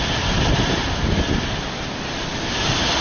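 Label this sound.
wind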